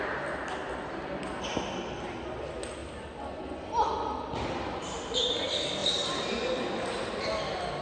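Echoing sports-hall ambience between table tennis points: a murmur of background voices with scattered sharp clicks of table tennis balls and a few short high-pitched squeaks in the second half.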